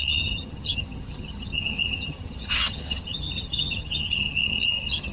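Birds chirping in repeated runs of short, high calls, with a brief rustle about two and a half seconds in.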